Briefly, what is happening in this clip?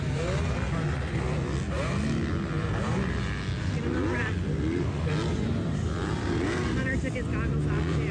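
Motocross dirt bikes racing on the track, engines revving up and down as they go through the gears.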